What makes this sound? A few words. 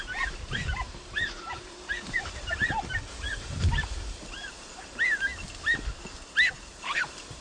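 dog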